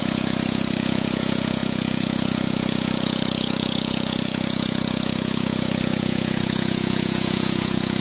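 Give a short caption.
Motorcycle engine converted to drive a water pump, running steadily under load.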